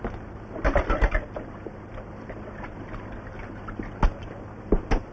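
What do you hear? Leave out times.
An irregular series of sharp knocks and clacks, some in quick clusters, with a few brief scraping noises between them, over a faint steady hum.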